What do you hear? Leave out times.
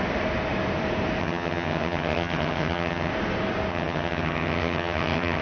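Airbus A380's four jet engines at takeoff power, a loud steady rushing noise through the takeoff roll, lift-off and climb.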